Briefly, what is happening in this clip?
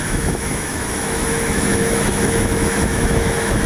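Airport apron noise from parked jet airliners: a steady engine rumble with a thin high whine, and wind on the microphone.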